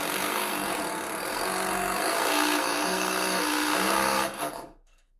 Soundscapes > Indoors
Drilling holes in the wall No. 2
Just when I thought the drilling was over... my upstairs neighbor started again... Recorded with a Zoom H1n and Movo X1-Mini.
drilling, H1n, indoor, MovoX1mini, neighbor, noise, wall, Zoom